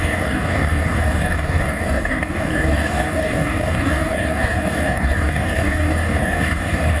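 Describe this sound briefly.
Wind buffeting the microphone of a bike-mounted action camera during a fast downhill bicycle ride: a steady, loud rumble and rush, mixed with tyre and road noise.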